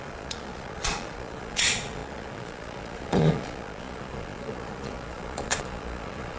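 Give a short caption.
Hard plastic parts of a handheld mini spray-water fan clicking and knocking as they are fitted together by hand, with the spray bottle pressed into its holder. A few sharp clicks.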